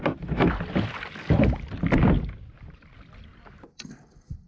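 Water splashing and slapping around a fishing kayak's hull, with several loud sudden splashes and knocks in the first two and a half seconds, then quieter lapping with a single click about four seconds in.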